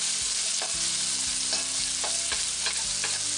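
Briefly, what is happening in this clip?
Minced garlic sizzling steadily in hot vegetable oil in a wok, with a spatula scraping and clicking against the metal as it is stirred. It is the first stage of frying the garlic until light brown.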